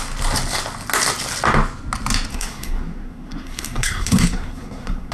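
Plastic shrink wrap crinkling and tearing as a sealed hockey card box is unwrapped by hand. The sound comes in irregular rustles and scrapes, with a quieter gap about halfway through.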